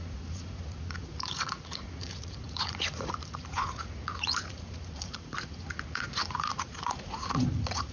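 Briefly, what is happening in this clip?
Glossy slime squeezed out of a plastic bottle and worked between the fingers.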